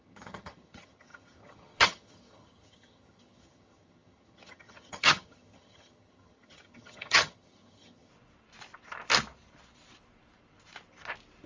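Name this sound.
paper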